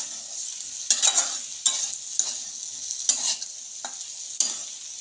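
Okra with tomato and spice masala frying and sizzling in a kadhai, with a steady high hiss, while a spatula stirs it, scraping and knocking against the pan at irregular moments.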